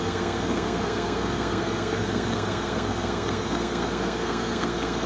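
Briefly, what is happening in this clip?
A vehicle engine idling steadily.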